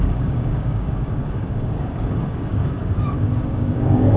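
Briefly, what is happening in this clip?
Dashcam recording of traffic rumble inside a car in slow, crowded traffic.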